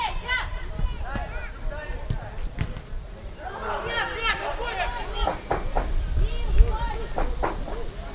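Players' voices shouting short calls to each other on an outdoor football pitch, with a few sharp thuds of the ball being kicked and a low rumble underneath.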